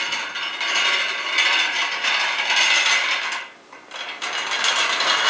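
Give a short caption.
Metal wire shelf being worked down onto grooved metal shelving posts, rattling and scraping with rapid ratchet-like clicking in three long stretches.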